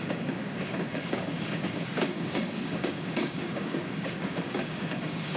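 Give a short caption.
Freight train cars rolling past with a steady rumble and frequent sharp clicks as the wheels cross rail joints.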